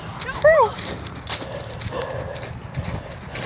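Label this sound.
voice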